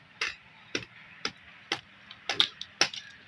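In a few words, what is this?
hammer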